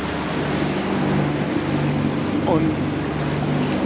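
Wind and seawater rushing past a catamaran's stern underway in a building swell, a steady loud hiss with a low hum beneath it.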